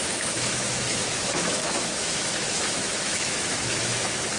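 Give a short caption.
Chopped garlic sizzling steadily in hot oil in a steel frying pan, being fried until lightly brown for a tadka.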